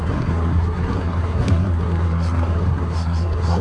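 Steady low drone of road and engine noise inside a Pontiac Fiero's cabin, cruising at highway speed.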